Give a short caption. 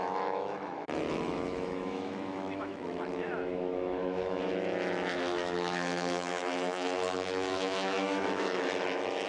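Moto3 race bikes' single-cylinder four-stroke engines running at high revs in close company. Their pitch climbs through the gears and drops repeatedly.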